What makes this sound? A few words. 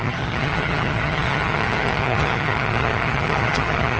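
wind noise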